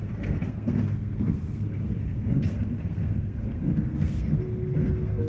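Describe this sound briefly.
Car driving slowly over a rough dirt road, heard from inside the cabin: a steady low rumble of engine and tyres, with a few sharp knocks from bumps in the road.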